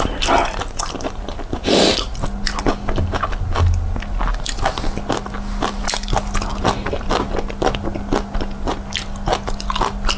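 Close-miked mouth sounds of eating: steady chewing with many small crunches and wet clicks, and a short breathy rush about one and a half seconds in.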